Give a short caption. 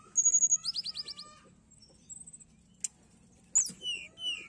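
Hill blue flycatcher (tledekan gunung) singing: a varied run of clear whistles and quick trills.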